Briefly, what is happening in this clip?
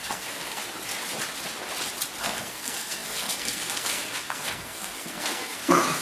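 Bible pages being leafed through, a soft rustling over room noise.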